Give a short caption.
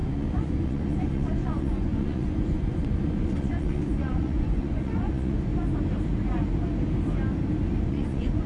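Steady cabin noise inside an Airbus A320-214 on its landing approach: its CFM56 turbofan engines and the airflow make a constant low rumble with a faint steady hum above it.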